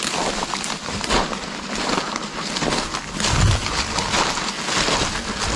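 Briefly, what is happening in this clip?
Irregular crunching and rustling of footsteps on a gravel track covered in dry fallen leaves, with no clear steady rhythm.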